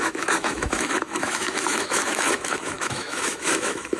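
Crumpled brown packing paper crinkling and rustling as fingers dig into it inside a tin can, in irregular sharp crackles.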